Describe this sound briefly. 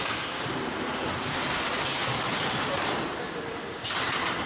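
Automatic carton packing line running: machinery and conveyor clattering steadily, with short hisses of air and a few sharp knocks.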